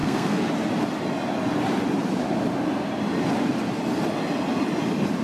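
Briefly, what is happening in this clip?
Florida East Coast Railway freight train's cars rolling past at speed close by: a loud, steady rush of steel wheels on rail.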